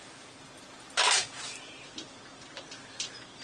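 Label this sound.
lathe chuck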